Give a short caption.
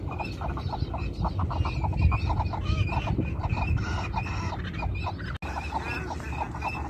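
Ducks quacking in a steady rapid chatter.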